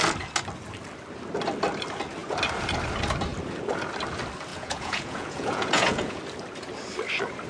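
Catamaran under motor: a steady rush of wind and water with scattered sharp clicks and knocks at the bow.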